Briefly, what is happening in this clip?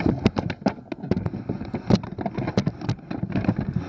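Irregular scraping, clicking and knocking of metal parts as a Honda 8 hp kicker outboard is swung over to the right, its steel steering rod linkage moving with it.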